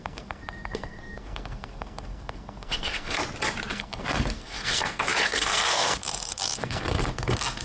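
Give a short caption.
Close-miked paper and washi tape being handled for a journal collage: tape peeled and torn, and pieces rubbed flat onto the page with the fingers. The sound comes in long scratchy rubbing stretches.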